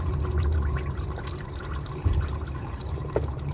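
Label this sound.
draining oil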